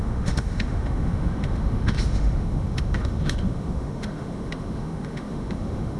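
Scattered light clicks and ticks, about a dozen at uneven intervals, from needle-nose pliers working a new clutch-pedal bushing side to side into its bracket to seat it, over a steady low background rumble.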